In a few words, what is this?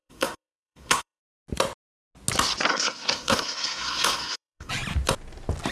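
taps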